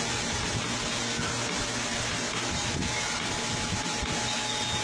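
Steady background hiss of a quiet room picked up by a phone microphone, with a faint steady hum and a handful of faint scattered clicks and taps.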